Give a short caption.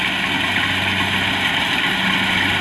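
Kubota DC-70 Plus rice combine harvester's diesel engine running steadily while the machine cuts rice, with a low hum that swells and eases slowly.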